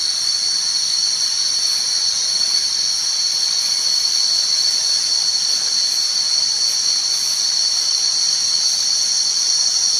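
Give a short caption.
A chorus of insects keeps up a steady high-pitched drone.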